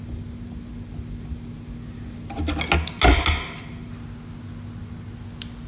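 A brief clatter of clicks and knocks, a little after halfway, as craft tools or materials are handled and set down on a work table, over a faint steady hum. A single faint tick follows near the end.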